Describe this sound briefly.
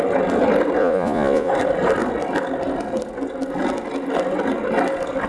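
A bicycle being ridden, heard through a camera mounted on it: a steady rumble with rattling and many small clicks.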